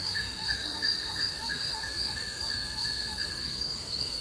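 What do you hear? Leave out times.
Insects trilling steadily at a high pitch, cricket-like.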